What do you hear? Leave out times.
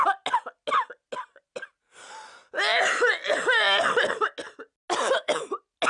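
A woman coughing over and over: a run of short, sharp coughs, a quick breath in.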